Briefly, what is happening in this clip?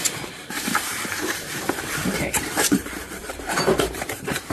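Handling noise of cardboard and plastic packaging: scattered rustles, scrapes and light knocks as a white cardboard box is pulled out of a packed pallet and turned over in the hands.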